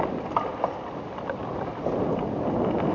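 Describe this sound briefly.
Mountain bike rolling over a dirt singletrack, heard as a rushing of wind on the microphone and tyre noise that swells and eases, with a few sharp clicks and knocks from the bike over rough ground.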